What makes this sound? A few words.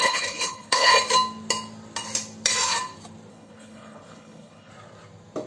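spoon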